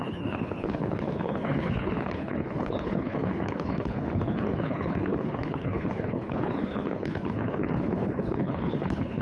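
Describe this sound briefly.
Fireworks going off all over a city at once: a continuous dense crackle and rumble of many bangs, near and distant, with several whistles falling in pitch.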